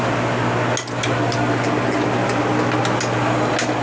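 Scattered light clicks and taps, about nine of them at uneven spacing, the sharpest about a second in and two more near the end, over a steady low room hum.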